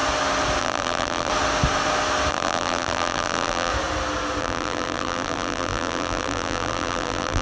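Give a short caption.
Three cooling fans on a Peltier heatsink running with a steady hum.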